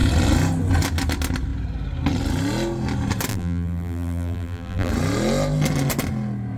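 Porsche Cayenne Turbo S's twin-turbo V8 blipped three times from idle, the revs rising and falling each time. Rapid pops and bangs crackle from the exhaust after the first and last blips.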